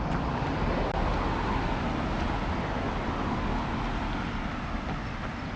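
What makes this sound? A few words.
traffic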